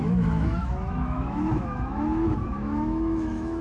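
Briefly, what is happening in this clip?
Supercharged, straight-piped BMW M3 E90 V8 heard from inside the cabin, accelerating hard: the engine note climbs and drops back at each gear change.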